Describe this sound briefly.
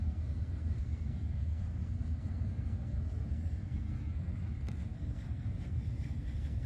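Freight train rolling past, a steady loud low rumble of its cars on the rails.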